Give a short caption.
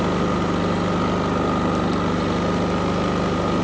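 Westinghouse iGen4500 inverter generator's single-cylinder four-stroke engine idling smoothly with a steady hum.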